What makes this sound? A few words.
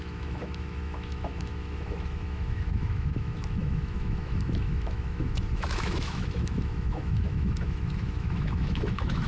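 fish splash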